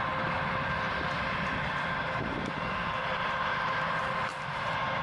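Boeing 737 jet engines running with a steady whine over a low rumble. A sharp click about four and a half seconds in.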